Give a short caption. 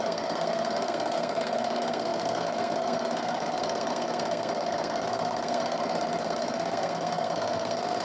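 Film projector running steadily during a transfer of silent home-movie film: a continuous mechanical whir and clatter from the motor and film-advance mechanism, with a strong steady whirring tone.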